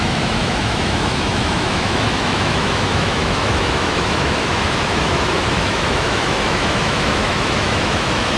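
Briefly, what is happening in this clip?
Steady rush of water from a waterfall and a fast stream.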